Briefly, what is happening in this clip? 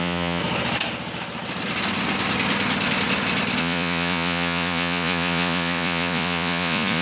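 Pull-start engines of Sears Suburban garden tractors running steadily while they warm up after a cold start, working fresh fuel into the carburetors.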